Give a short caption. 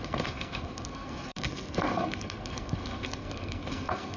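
Irregular sharp crackles and knocks from a wood cooking fire and firewood being handled.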